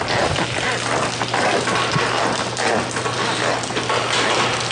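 Waste water backed up behind a clog pouring out of an opened cleanout on a sanitary stack and splattering onto a wet concrete floor, a steady splashing patter.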